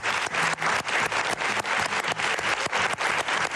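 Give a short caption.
Studio audience and contestants clapping their hands in quick, fairly even, rhythmic applause.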